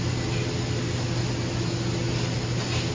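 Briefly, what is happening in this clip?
A few light metallic clicks and clinks as temporary mechanic's wire is taken off a tractor-mounted vine trimmer.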